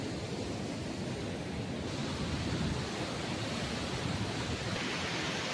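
Steady rushing of a waterfall and river rapids pouring over rock, getting a little louder and brighter toward the end.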